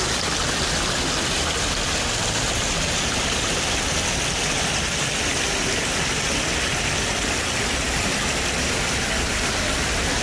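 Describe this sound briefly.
Water flowing steadily in a small Japanese garden waterfall and stream.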